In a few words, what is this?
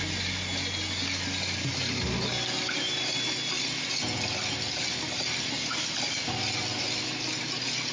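saucepan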